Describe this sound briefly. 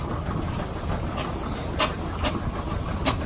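A 1913 Aveling & Porter steam roller's engine running under steam: a steady low rumble with scattered sharp metallic clicks and knocks.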